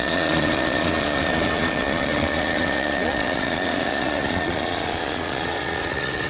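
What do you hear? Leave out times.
Small two-stroke brush cutter engine running steadily.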